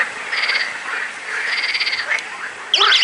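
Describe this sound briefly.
A chorus of frogs calling at the water's edge: repeated rapid pulsed calls.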